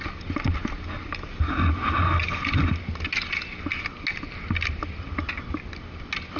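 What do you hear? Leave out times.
Game sounds of outdoor inline hockey on a concrete rink: skate wheels rolling on concrete and scattered clacks and knocks of sticks and gear.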